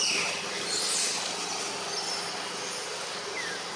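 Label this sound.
ambience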